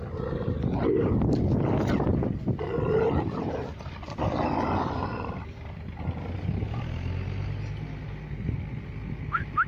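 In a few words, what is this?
dog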